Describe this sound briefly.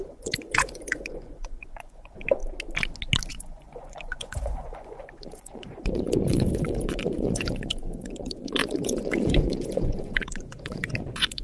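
Wet squelching and squishing of slime worked close to a binaural microphone, in uneven swells with many small sticky clicks and pops.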